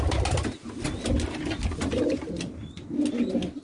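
Domestic pigeons cooing in the loft, low calls about once a second, with a few sharp knocks in the first second.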